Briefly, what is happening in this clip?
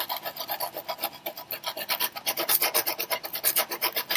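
Soldering iron tip scrubbed rapidly back and forth on sandpaper to clean it: a dry rasping in quick strokes.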